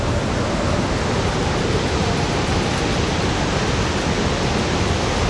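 A heavy waterfall: a steady, loud rush of falling water with no break.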